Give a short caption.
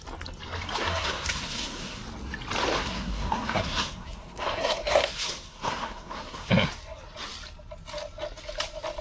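Water splashing and trickling.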